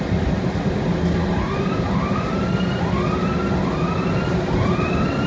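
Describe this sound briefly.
Steady low mechanical hum inside the enclosed Sky Cabin observation tower cabin.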